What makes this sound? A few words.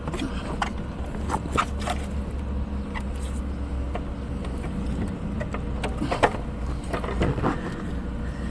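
hand tools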